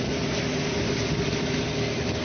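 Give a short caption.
Fishing boat's engine running steadily under way, with water rushing along the hull.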